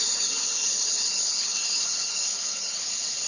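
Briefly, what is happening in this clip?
Electric horizontal band sawmill running, its band blade sawing through a log: a steady motor hum under a hiss.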